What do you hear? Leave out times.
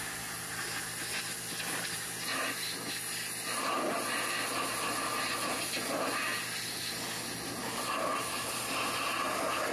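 Pressure washer jet hissing and spattering against a dirty VW Vanagon waterboxer engine case and flywheel, the splash changing as the jet moves over the metal, with the washer's steady hum underneath.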